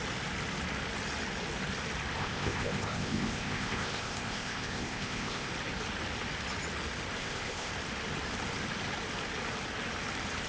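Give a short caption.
Shallow river water running steadily over gravel and a concrete edge, an even rushing sound with a few faint droplet ticks.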